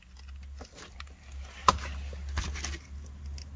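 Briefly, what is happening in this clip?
A hand tool scraping and knocking at flaking rust and old underseal on a Volkswagen Golf Mk2's rusted floor pan.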